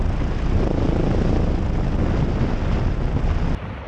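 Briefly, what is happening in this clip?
Helicopter hovering close by: a steady rotor beat and engine noise.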